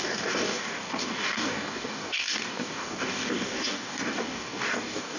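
Plastic ride-on toy push car rolling over asphalt, its plastic wheels and body giving a low rolling noise with scattered small clicks and knocks, a sharper one about two seconds in.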